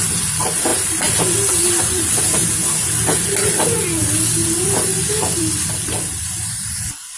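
A spatula stirring sweet corn and tomato masala frying in an aluminium kadhai: a steady sizzle, with repeated scrapes of the spatula against the pan. The sound cuts off suddenly shortly before the end.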